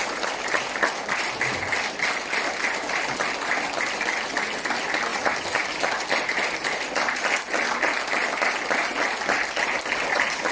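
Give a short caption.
Audience applauding steadily: a dense, even patter of many hands clapping that keeps going without a break.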